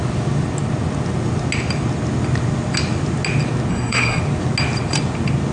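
A spoon clinking against a glass cup while yogurt is scooped out: about six light, ringing taps from about one and a half seconds in, over a low steady background hum.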